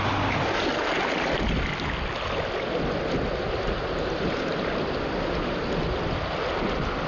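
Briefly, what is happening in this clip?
Traffic on the interstate highway: a steady hum of passing vehicles.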